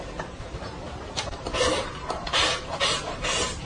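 Close-miked chewing of a mouthful of stir-fried pork and green peppers with rice, heard as a series of about five short noisy bursts roughly half a second apart in the second half.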